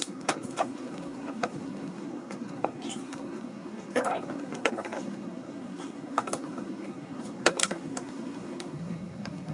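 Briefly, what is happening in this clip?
Scattered sharp clicks and taps of a plastic door trim panel and small hand tools being handled and set down on a work table, over a steady low background hum.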